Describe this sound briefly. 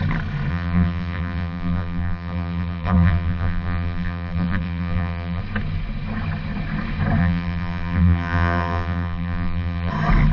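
A sailing keelboat under way in small waves: a steady rush of water along the hull with wind buffeting the microphone.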